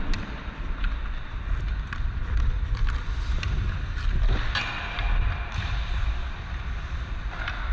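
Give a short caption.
Hockey skate blades scraping and carving on the ice in repeated strides and stops, with sharp clicks of a hockey stick handling a puck. A steady low rumble runs under it all.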